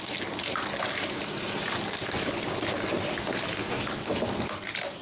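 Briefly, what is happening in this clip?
Wet, squishing sounds of a gloved hand stirring a thick kimchi seasoning paste of red pepper powder and glutinous rice paste in a stainless steel bowl.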